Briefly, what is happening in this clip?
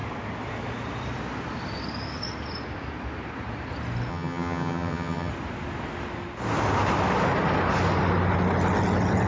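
Landing airliner's engine noise.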